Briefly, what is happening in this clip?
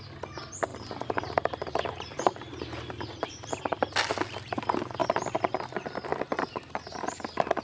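A flock of ducklings pecking and dabbling in a plastic basin: fast, uneven clicking and tapping of bills and feet on the plastic.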